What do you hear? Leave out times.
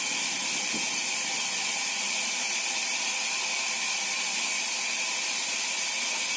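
Large sawmill band saw running and cutting lengthwise through a thick timber slab: a steady, loud, high whine over a hiss, unbroken throughout.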